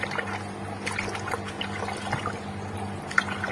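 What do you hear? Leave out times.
Water sloshing and splashing in a shallow plastic tub as a hand works a brooding female freshwater crayfish under the water to shake her young loose, in many short, irregular splashes. A low steady hum lies underneath.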